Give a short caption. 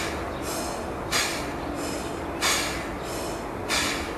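A man breathing in and out hard through the side of his mouth, puffing one cheek, in a steady quick rhythm of short breaths.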